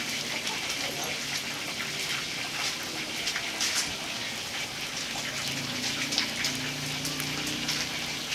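Whole glazed chicken on a wire grill over hot charcoal, sizzling steadily with many small crackles as juices and sauce drip onto the coals.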